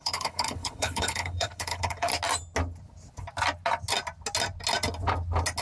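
Steel wrenches working a nut and bolt on a lawn mower jack's wheel bracket: a quick, uneven run of metal clicks and ticks as the adjustment is taken in to close the gap against the tire.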